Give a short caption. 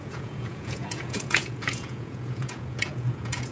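Popcorn popping in a pan under a glass lid: scattered, irregular pops over a steady low hum.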